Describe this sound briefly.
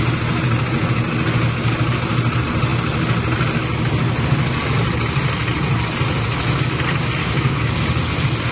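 Portable drum concrete mixer running: a small engine drones steadily while the tipped drum turns and wet concrete tumbles out with a gritty rattle.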